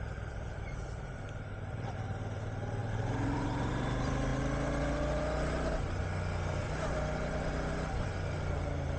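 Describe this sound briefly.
Royal Enfield Shotgun 650's 648 cc parallel-twin engine running on the move in city traffic.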